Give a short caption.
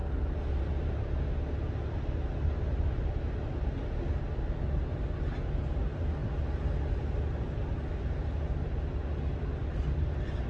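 Strong sea wind buffeting the microphone with surf on a rocky shore: a steady, heavy low rumble under an even rushing noise.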